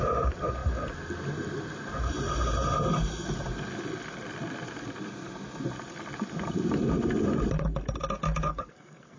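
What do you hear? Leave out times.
Scuba diver breathing through a regulator underwater. Each breath is a short high hiss on the inhale.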